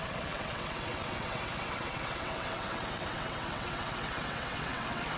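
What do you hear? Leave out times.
Homemade bandsaw sawmill running steadily, its engine giving a constant low hum under a hiss of blade noise, with a few knocks of wooden boards being handled.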